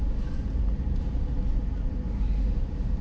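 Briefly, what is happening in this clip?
Pickup truck's engine idling, heard from inside the cab as a steady low rumble.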